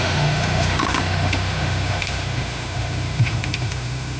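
Guapote fish frying in oil in a small metal pot, with scattered faint crackles and a short clatter about a second in as the spoon turns the fish. A steady low hum runs underneath.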